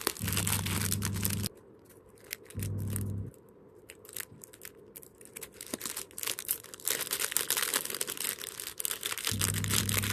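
A thin plastic-and-foil packet crinkling and tearing as it is opened by hand. A low steady hum cuts in and out three times.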